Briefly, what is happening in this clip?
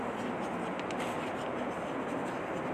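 Steady background hiss with a few faint, scattered clicks.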